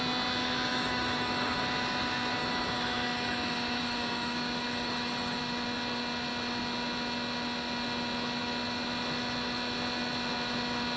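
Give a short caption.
Hubsan Spyhawk's electric motor and propeller whining steadily in flight, picked up by the Mobius camera mounted on the plane.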